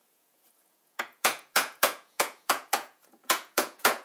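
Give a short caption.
A hammer tapping a wooden side rail down into the glued groove of a Langstroth beehive bottom board.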